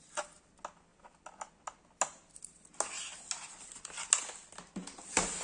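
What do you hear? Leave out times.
Hands handling plastic laptop casings and a 2.5-inch laptop hard drive on a wooden table: scattered clicks, taps and knocks.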